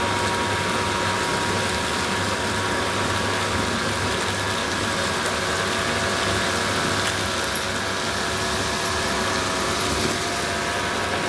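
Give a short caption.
Numatic Henry Hound cylinder vacuum cleaner running steadily with a steady whine, its Turbo Electric power head brushing across carpet to pick up dust and fluff.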